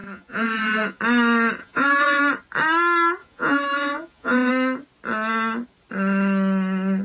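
A woman humming with a creak behind the hum, in short separate notes up and down a minor pentatonic scale, the last note held longer. This is a cord-closure exercise: the creak brings the vocal cords tightly together.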